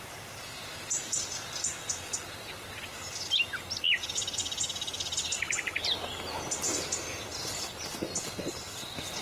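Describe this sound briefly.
Birds calling and singing around a marsh pond: trills and quick runs of short, high chirps come one after another.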